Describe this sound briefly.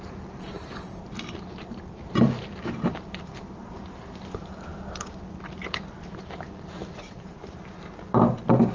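A person eating in a small room: quiet chewing broken by a few short, sharp clicks, coming in pairs.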